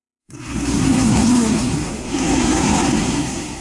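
A low rushing noise that starts half a second in, swells twice and fades toward the end.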